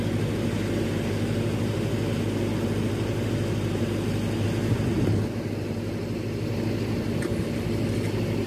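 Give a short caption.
Boeing 787 jet airliner on final approach.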